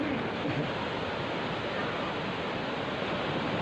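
Ocean surf washing steadily onto the beach, a continuous rushing hiss, with a faint voice murmuring briefly in the first second.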